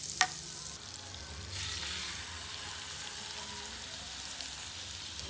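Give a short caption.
Butter sizzling and frying in a pan.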